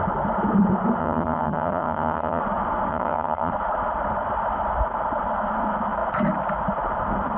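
Steady underwater hiss as picked up by a camera in its waterproof housing, with a few faint clicks about six seconds in.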